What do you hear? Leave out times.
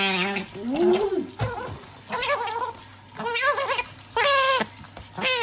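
Asian small-clawed otter squealing over and over, each call a wavering, quavering cry, in runs with short gaps between them.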